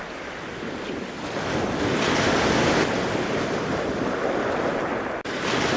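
Wind buffeting the microphone over rushing water from a kiteboard riding across the sea. The sound drops out for an instant about five and a half seconds in, then carries on.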